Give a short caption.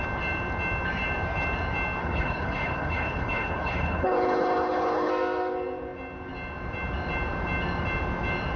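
CN freight train passing close by.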